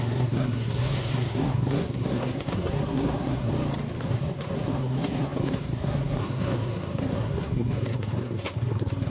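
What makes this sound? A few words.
ATV engine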